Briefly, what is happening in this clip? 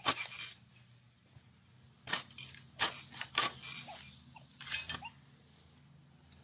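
Short, irregular rustling and crunching in lawn grass and turf, from a metal detector coil being swept through the grass and a hand digger cutting a plug.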